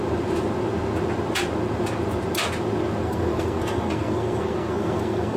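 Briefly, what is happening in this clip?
Hoover Link X Care HLX C10DRGR condenser dryer running a Lingerie cycle: a steady hum from the turning drum and fan.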